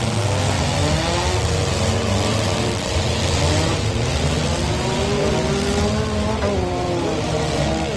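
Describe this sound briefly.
Several compact-car engines revving at once, their pitches rising and falling over one another as the cars push and ram, with a metallic bang of a collision now and then.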